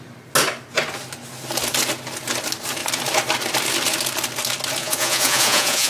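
A sharp click about half a second in, then dense, rapid crackling and crinkling of paper wrapping and a clear plastic sleeve being pulled open around a packed plant. The crackling stops shortly before the end.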